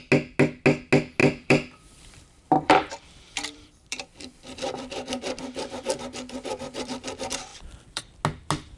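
A mallet driving a 1/4-inch dowel into a glued hole in a walnut cabinet's top: about seven quick blows, then one harder knock. Then a flush-cut saw rasps back and forth for about three seconds, trimming the dowel flush, and a few more mallet blows follow near the end.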